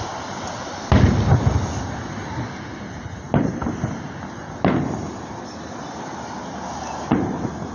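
Aerial fireworks shells bursting: four sharp booms, the first and loudest about a second in with a short run of crackles after it, then three more a second or more apart, each trailing off in echo.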